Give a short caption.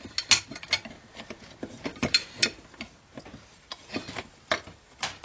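Metal hand tools and chainsaw engine parts clicking and clinking irregularly as they are handled on a workbench, with the crankcase bolts out and the cases about to be split.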